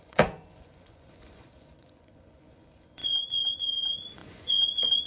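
A single clunk as the George Knight DK20S heat press is clamped shut, then the press's timer alarm sounding a high steady beep in two long tones of about a second each, signalling that the timed pressing cycle is done.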